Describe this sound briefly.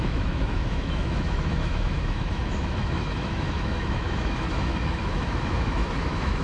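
Freight cars rolling past close by: tank cars and flatcars on steel wheels making a steady, loud noise on the rails, with no break or change.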